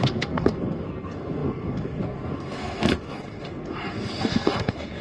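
Camera handling noise: a series of sharp knocks, clicks and scrapes as the camera is moved about, over a steady low rumble. The loudest knock comes about three seconds in, with a cluster of them near the end.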